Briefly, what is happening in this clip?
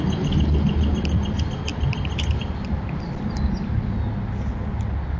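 Birds calling.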